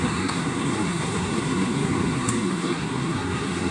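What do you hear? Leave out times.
Kubota DC-60 combine harvester's diesel engine running steadily under load as it cuts and threshes rice.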